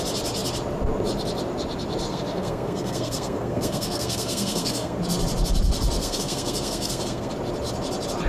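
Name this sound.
marker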